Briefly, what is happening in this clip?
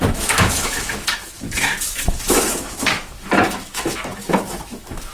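Irregular knocks, thumps and rustling as someone rummages through things in a room.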